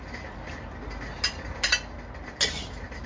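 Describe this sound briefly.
Kitchen clatter.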